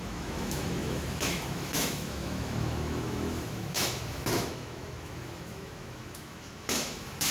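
Boxing gloves smacking a coach's focus mitts and body pad: six sharp hits in three quick pairs, each pair about half a second apart.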